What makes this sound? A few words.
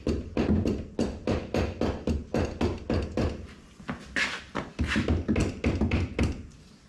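hammer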